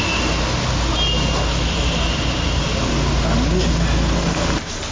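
A vehicle engine's low, steady rumble, with a brief rise in pitch about three and a half seconds in, cutting off abruptly near the end.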